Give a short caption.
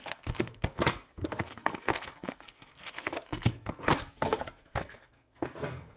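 A sealed box of Topps Champions League Showcase trading cards being opened by hand: wrapping and cardboard rustling and crackling with many knocks as the packs are taken out and laid on the table.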